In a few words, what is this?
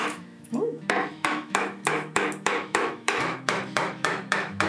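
mallet and chisel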